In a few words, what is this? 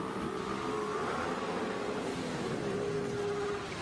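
motorcycles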